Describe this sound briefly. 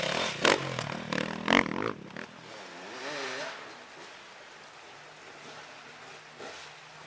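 Off-road enduro motorcycle engines revving on and off, the pitch rising and falling with the throttle.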